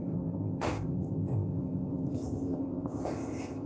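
Steady low hum, with one sharp knock about a second in and a couple of faint ticks later, from hands working the cut-out pieces of a carved pumpkin.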